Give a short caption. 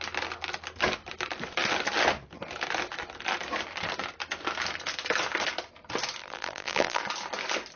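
Clear plastic toy packaging crinkling and crackling as it is squeezed and pulled apart to free the figure's parts. It goes in irregular bursts of crackles and clicks with brief pauses.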